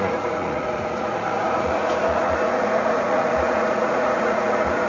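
Citizen F16 sliding-headstock (Swiss-type) CNC lathe running: a steady mechanical hum with a few steady tones.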